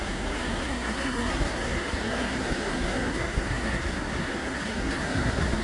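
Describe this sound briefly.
Floodwater of the swollen Elbe rushing over and past a submerged ferry landing.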